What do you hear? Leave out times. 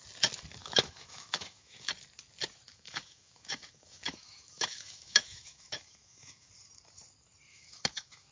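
Small hand digging tool scraping and striking dark gravelly soil.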